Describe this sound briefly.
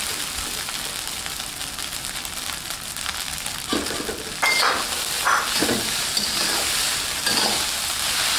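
Food sizzling steadily as it is stir-fried in a pan.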